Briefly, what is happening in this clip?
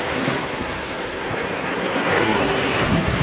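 Black Sea surf breaking on a fine pebble beach.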